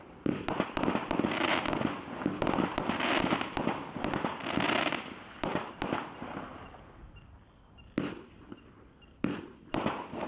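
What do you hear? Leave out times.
Multi-shot firework cake firing a rapid, uneven volley of shots and bursting stars.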